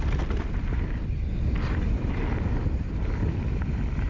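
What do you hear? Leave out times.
Mountain bike riding fast down a loose gravel and slate trail: a steady rush of wind buffeting the microphone over the tyres' rumble and crunch on stones.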